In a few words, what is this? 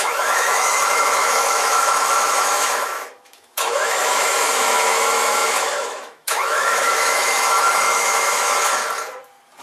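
electric winch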